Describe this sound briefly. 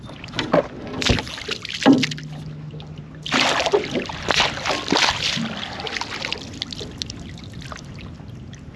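Water splashing and sloshing in several bursts as a hooked squid struggles and jets at the surface beside the boat and is scooped into a landing net.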